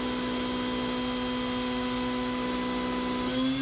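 Spindle of a 2004 Kitamura Mycenter 2XiF CNC vertical mill running under power with a steady whine of several tones. Near the end the pitch starts to rise as the spindle changes speed.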